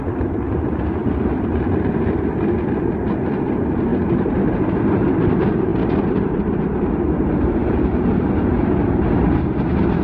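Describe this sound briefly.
Atlas V rocket's RD-180 first-stage engine heard from miles away during the climb after launch: a loud, steady, deep rumble.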